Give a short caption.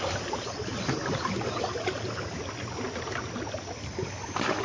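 Small waves lapping and splashing against a rocky shore, with a few sharp knocks and clicks.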